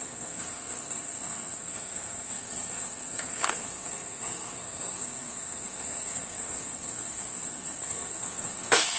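A steady high drone of insects, with one sharp crack about eight and a half seconds in: a shot from a Beeman RS2 break-barrel spring-piston air rifle in .22. A fainter click comes about three and a half seconds in.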